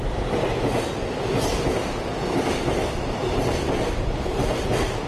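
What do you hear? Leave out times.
Container freight train hauled by an electric locomotive passing through a station without stopping. Its wagon wheels clack over the rail joints in a steady run, over a loud continuous rumble.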